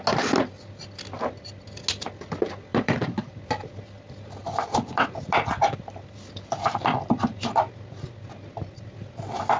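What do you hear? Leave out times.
Kitchen knife cutting raw carrots on a wooden chopping board: irregular sharp knocks of the blade striking the board, often in quick clusters of two or three.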